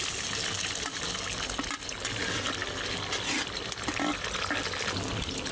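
Eggs frying in hot oil in a large metal wok, a steady sizzle with scattered pops, and several sharp clicks as eggshells are cracked against a spoon over the pan.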